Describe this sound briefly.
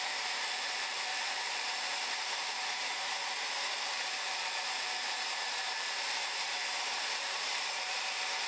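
Handheld electric hair dryer running steadily, an even rushing blow of air with a faint motor whine, used to dry a poodle's coat.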